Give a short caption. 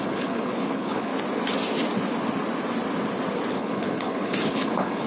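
Steady faint hiss with a few short rustles and light taps: tarot cards being handled on a table.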